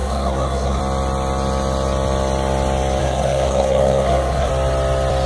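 BMW M340i's 3.0-litre turbocharged inline-six idling steadily.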